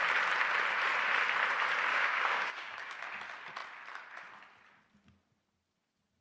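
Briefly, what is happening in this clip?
Audience applauding.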